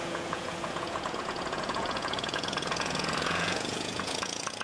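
Car engine running close by, with a fast, regular ticking; the sound fades near the end.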